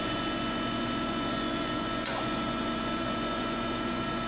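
Steady electrical hum made up of several fixed tones, with a single sharp click a little past two seconds in.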